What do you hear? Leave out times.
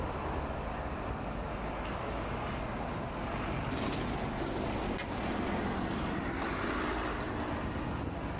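City street traffic.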